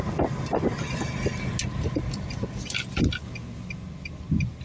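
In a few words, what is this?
car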